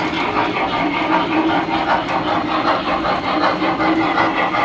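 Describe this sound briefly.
Tinplate model steam locomotive and cars running on three-rail track: a steady electric-motor whir under a rapid clatter of wheels and gears.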